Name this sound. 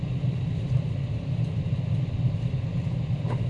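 hum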